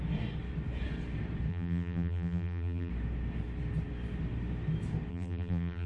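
MARTA rapid-transit rail car running at speed, heard from inside the car: a steady low rumble of motors and wheels on the rails.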